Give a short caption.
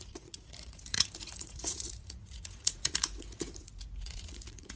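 A blade carving and shaving a dry bar of soap: crisp crackling and scraping with many small sharp clicks as flakes and powder break away. Irregular throughout, with no rhythm.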